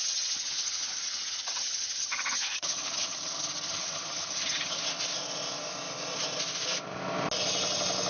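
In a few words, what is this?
hiss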